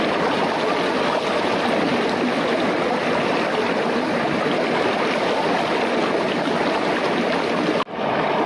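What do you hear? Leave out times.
Waterfall water rushing steadily, an even, loud wash of falling water.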